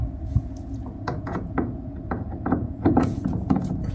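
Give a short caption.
Hands working the wire connectors and terminals of a furnace air pressure switch: many small irregular clicks, taps and rustles over a steady low hum.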